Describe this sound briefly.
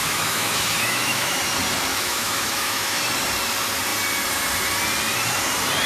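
Miele C3 Complete canister vacuum switched on.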